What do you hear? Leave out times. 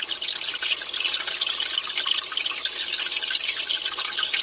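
Aquarium water trickling and bubbling steadily, a continuous fine splashing hiss with tiny crackles.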